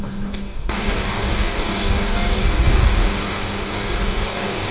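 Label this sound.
drone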